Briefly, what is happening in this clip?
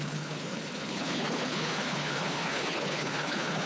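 Sea surf breaking and washing up the beach in a steady rush.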